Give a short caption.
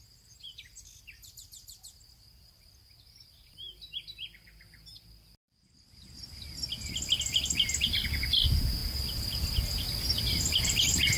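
Small birds chirping in short, quick calls over a steady high-pitched whine and a faint low rumble.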